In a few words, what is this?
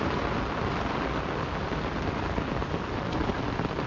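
rain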